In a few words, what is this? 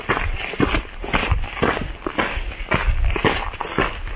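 footsteps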